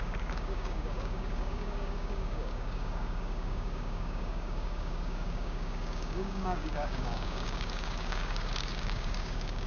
Berlin, Stralau - transport ship engine
transport ship diesel engine ideling at the river bank. joggers and bikers.
Berlin, Deutschland, 25 July 2010